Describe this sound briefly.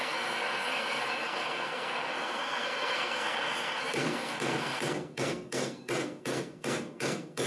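Gas torch flame hissing steadily while it heats the pinion nut of a Land Rover differential to soften thread-locker.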